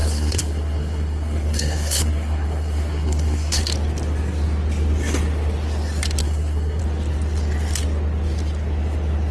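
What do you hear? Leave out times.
Clear plastic clothes hangers being pushed along a clothing rack, clicking and clacking against each other in irregular bursts, over a steady low hum.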